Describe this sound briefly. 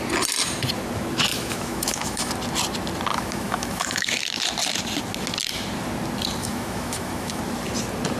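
Foil lids being peeled off small plastic dipping-sauce cups, a crackly crinkling and tearing in short bursts.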